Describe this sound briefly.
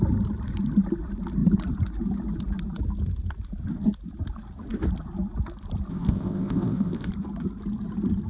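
Water sloshing and gurgling, heavily muffled as it sounds underwater, with scattered small clicks.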